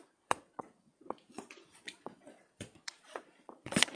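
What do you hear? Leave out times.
Handling noise from the recording phone, its lens covered: scattered irregular clicks, taps and rustles.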